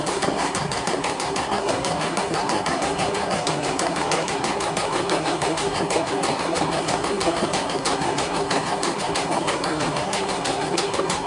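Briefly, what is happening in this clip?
CNY portable computerized embroidery machine stitching out a design, the needle going up and down at a fast, even rate with a steady hum. It is on a test run after servicing and keeps stitching without stopping, which the repairer reads as running smoothly with no thread breaks and the sensor working.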